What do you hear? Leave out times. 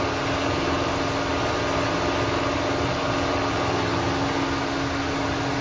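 Bridgeport vertical milling machine running steadily on its variable-frequency-drive-powered spindle motor.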